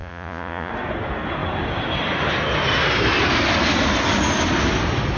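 Jet airliner flying low overhead, an Airbus A320-family twin turbofan. Its engine noise swells to its loudest about two and a half seconds in, then eases slightly as it passes, with a faint falling whine.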